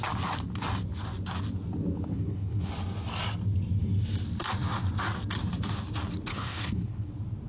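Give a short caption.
Irregular scraping and crunching strokes of concrete mix being packed by a gloved hand around the base of a plastic septic tank riser, over a steady low rumble.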